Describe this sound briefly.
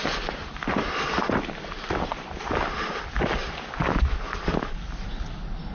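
Footsteps of a hiker walking along a dry dirt trail: a steady run of soft scuffs and crunches, one after another.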